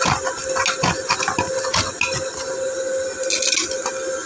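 Stick-welding electrode on an Ingco 130-amp welding machine tapped against a steel plate and sticking: irregular sharp clicks and crackles as brief arcs strike, with a short crackling burst near three and a half seconds in, over a steady faint hum. The welder's anti-stick protection is cutting the current each time the rod sticks.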